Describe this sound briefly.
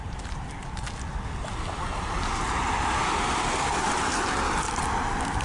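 A car driving past on the street.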